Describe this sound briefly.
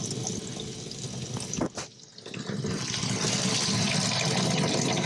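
Running water splashing, as small parts are rinsed and flushed out.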